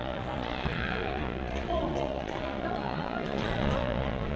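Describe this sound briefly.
Badminton play in a large gym hall: scattered sharp racket hits on shuttlecocks and short sneaker squeaks on the court floor over a steady chatter of players' voices.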